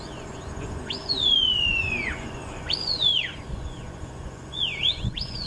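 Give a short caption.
A stockdog handler's whistle commands to a border collie working cattle.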